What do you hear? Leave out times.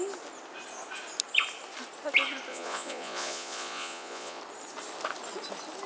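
Koala's claws gripping and scraping eucalyptus bark as it climbs, heard as scattered sharp clicks and cracks.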